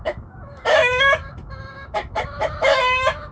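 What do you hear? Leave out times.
A rooster calling repeatedly beside the nest box where a hen sits.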